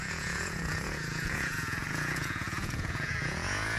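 Dirt bike engine running hard under load as the motorcycle climbs a steep grassy slope, its pitch dipping and rising again near the end as the rider works the throttle.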